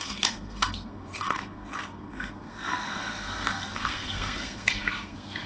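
A person chewing crunchy dried fish close to the microphone: a quick run of crisp crunches in the first three seconds, then a few sparser ones.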